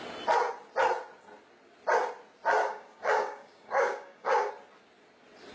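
A dog barking seven times, counting out its answer to "four plus three": two barks in quick succession, a pause of about a second, then five more evenly spaced barks.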